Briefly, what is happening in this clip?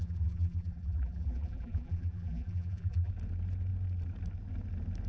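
Snowmobile running steadily at trail speed, heard from on board: a loud, low, unbroken engine-and-track drone.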